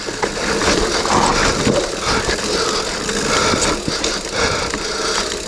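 Mountain bike riding fast down a dirt singletrack: a steady rumble of tyres on the trail and the rattle of the bike, with several sharp knocks as it hits bumps, roots and stones.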